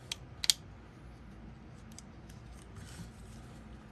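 Plastic parts of a Transformers Studio Series Blitzwing figure clicking as they are moved during transformation: two sharp clicks within the first second, then faint handling and rubbing of the plastic.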